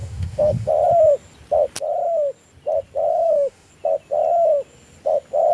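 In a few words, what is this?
spotted dove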